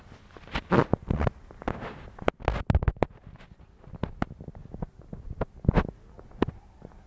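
Footsteps and scuffs on concrete paving stones, irregular knocks and rustles from a handheld phone mixed in.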